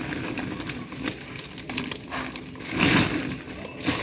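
Plastic bag and plastic sheet crinkling as dry fertiliser is handled, faint, with one louder rustle about three seconds in.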